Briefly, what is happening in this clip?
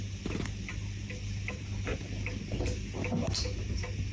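Planchon French mantel clock ticking in a quick, even rhythm, faint and close. A few louder knocks break in.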